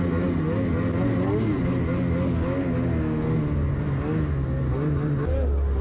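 Lynx Boondocker snowmobile's 850 E-TEC two-stroke engine running under throttle, its pitch wavering up and down as the sled rides through the snow. It cuts in abruptly just after the start.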